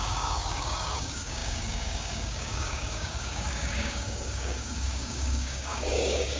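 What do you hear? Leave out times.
A fine jet of water from a spray nozzle hissing steadily as it hits and rinses muddy plastic toys, with small changes in the spatter as the spray moves over them.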